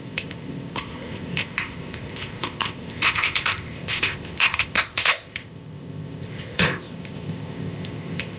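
Kitchen scissors snipping and cracking through the hard shell of a cooked king crab claw: irregular sharp clicks and crunches, thickest around the middle, with one louder click about six and a half seconds in.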